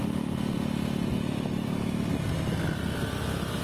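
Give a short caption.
Motorcycle engine running while riding, its note dropping and picking up again several times with the throttle. Rushing wind noise on the microphone sits over it.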